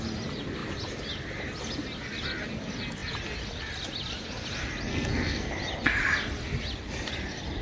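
Many small birds chirping and calling in the trees, over a low steady rumbling noise, with one brief louder call about six seconds in.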